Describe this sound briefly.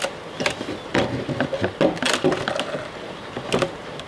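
Metal carburetor parts clicking and clunking against a plastic tub as they are set down into it.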